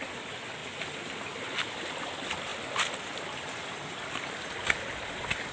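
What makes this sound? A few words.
stream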